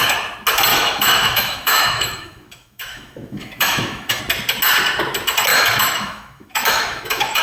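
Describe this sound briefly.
Heavy battle ropes slapping the gym floor in a steady run of strokes, each a short burst of noise.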